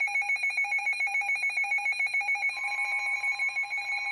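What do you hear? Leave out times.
NOAA Weather Radio alert sequence through weather radio speakers.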